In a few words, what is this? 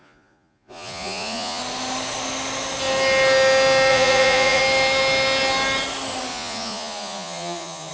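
router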